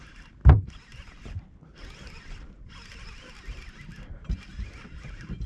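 Baitcasting reel cranked steadily while retrieving a spoon, a continuous mechanical hiss with a few brief breaks. A single knock comes a little under half a second in.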